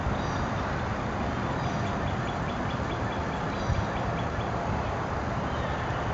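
Outdoor ambience: a steady background rumble with faint, high bird chirps here and there and a short, rapid bird trill in the middle. A soft thump about three and a half seconds in.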